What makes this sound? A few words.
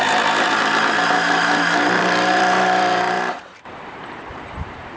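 drill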